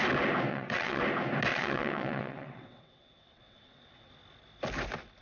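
Handgun shots from a film soundtrack: the echo of one shot at the start, then two more shots close together about a second in, each ringing out in a long echoing decay that fades to quiet about three seconds in. A brief noise comes near the end.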